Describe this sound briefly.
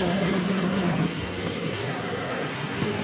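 Lada Niva's engine revving hard under load in deep mud, its pitch climbing and falling as the throttle works.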